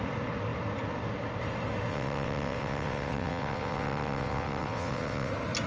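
Hot oil sizzling and bubbling steadily around battered corn dogs deep-frying in a pot. A couple of sharp metallic clicks from kitchen tongs come near the end.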